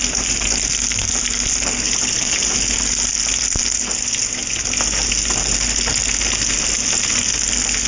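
Hot oil crackling and sizzling steadily as panko-breaded shrimp deep-fry in a pan, with a few faint clicks.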